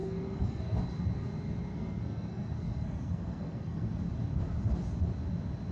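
Cabin noise inside a modern electric streetcar running along its track: a steady low rumble, with a thin high tone held throughout and a low hum that stops less than half a second in.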